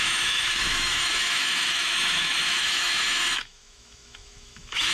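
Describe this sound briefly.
Small handheld cordless power tool run against a fibreglass boat hull, a steady high whine.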